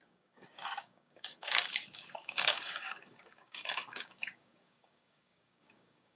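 Plastic snack wrapper crinkling and being crumpled in irregular bursts, the loudest stretch from about one and a half to three seconds in.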